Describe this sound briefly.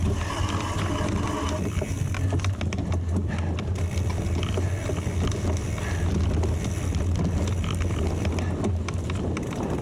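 Gravel bike on the move: steady tyre and road noise with frequent small rattles and clicks, over a low wind rumble on the microphone.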